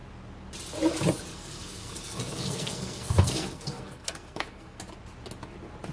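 Kitchen faucet running water into a plastic bottle, starting about half a second in and shutting off about three and a half seconds in, with a couple of knocks of the bottle in the sink. Small clicks and handling sounds follow as the foaming pump top goes back on.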